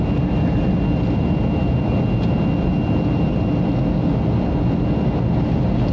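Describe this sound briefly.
Cabin noise of a Boeing 737-500 in its climb: a steady, deep rumble of the CFM56-3 turbofan engines and rushing air, with a thin high whine held throughout.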